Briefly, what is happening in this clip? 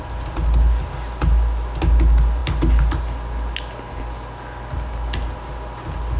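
Laptop keyboard typing: irregular, faint key clicks as shell commands are entered, over a low dull rumble.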